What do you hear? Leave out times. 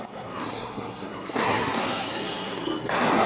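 Badminton rally.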